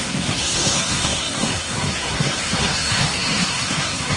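Freight train of open wagons and tank cars rolling past, a steady noise of wheels running on the rails.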